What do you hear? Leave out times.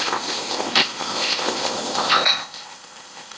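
Welding a bent steel-rod luggage-rack frame with a filler rod.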